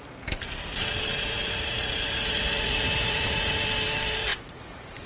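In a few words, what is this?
surgical drill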